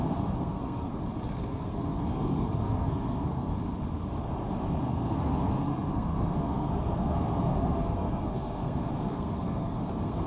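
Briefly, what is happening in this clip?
Steady low rumble of outdoor background noise, gently swelling and easing, with no distinct events in it.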